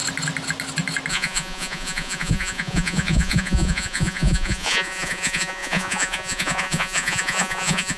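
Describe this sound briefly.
A drawknife shaving a hickory axe handle, its blade scraping along the wood in repeated pulled strokes, with a few dull knocks.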